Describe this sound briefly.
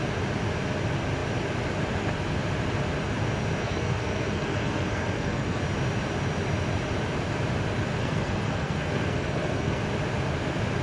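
Steady cockpit noise of an Airbus A320 in flight.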